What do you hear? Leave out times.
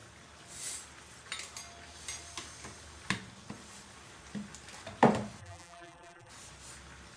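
Kitchen utensils at work.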